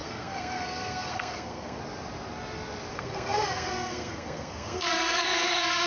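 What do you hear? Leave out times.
Small DJI Mavic quadcopter drone.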